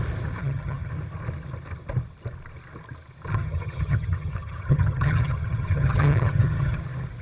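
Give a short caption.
Whitewater rapids rushing around a kayak, with repeated splashes of water hitting the hull and the camera and a heavy low buffeting rumble.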